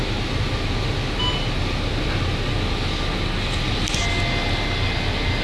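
Steady low rumble of a moving bus's engine and road noise heard from inside the cabin, with a short beep about one and a half seconds in, and a click about three and a half seconds in followed by a steady high tone.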